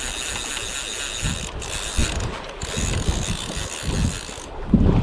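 Fly reel's click-and-pawl ratchet buzzing as line is pulled off it by a hooked salmon. The steady buzz breaks up about three seconds in, and rumbling grows loud near the end.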